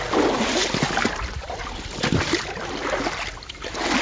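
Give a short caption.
Footsteps sloshing through shallow water and mud at the water's edge: a few uneven, splashy steps with wet crackle between them.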